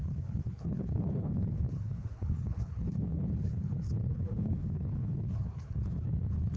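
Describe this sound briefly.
Wind buffeting the camera's microphone: a loud, gusting low rumble that swells and dips.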